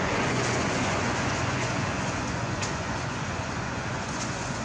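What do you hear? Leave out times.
Road traffic passing.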